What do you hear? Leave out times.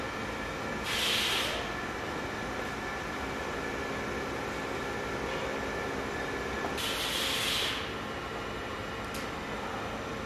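Rex S80A pipe threading machine running, its motor and gearing turning the pipe while the die head cuts a thread: a steady mechanical hum with a high whine.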